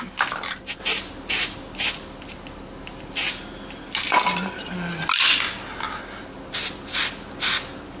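Aerosol spray-paint can hissing in a string of short bursts, putting a coat of paint on a small steel-pipe cannon.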